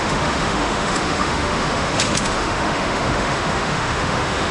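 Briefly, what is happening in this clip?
Mountain stream water rushing steadily, with a couple of faint clicks.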